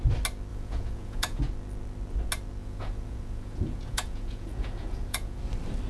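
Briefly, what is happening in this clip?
Panasonic SA-BT330 home theatre unit clicking on and off at uneven intervals, about ten sharp clicks: it keeps shutting down because one of its supply voltages is missing.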